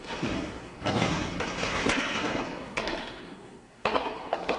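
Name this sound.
board break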